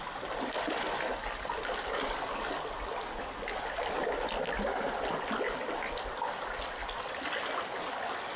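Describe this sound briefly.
Water trickling and splashing.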